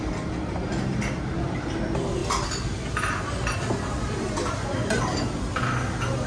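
Metal utensils clinking and tapping against dishes: a handful of sharp clinks with a short ring, over a low background murmur.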